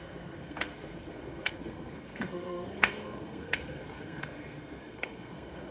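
Footsteps on a polished stone floor: a steady walking rhythm of sharp clicks, about one step every three-quarters of a second, the loudest about two and a half seconds in.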